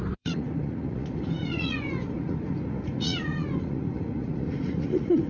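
Domestic cat meowing twice, each call sliding down in pitch, the two a little over a second apart. A louder voice-like sound begins near the end.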